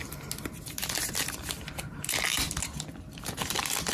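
A stack of Digimon trading cards flipped through by hand: cards sliding and flicking against one another in short rustles, with a louder flurry of flicks about halfway through and more rustling near the end.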